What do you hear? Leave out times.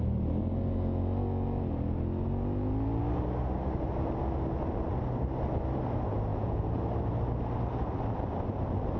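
Motorcycle engine heard from on board while riding, its revs easing off and climbing again through the bends.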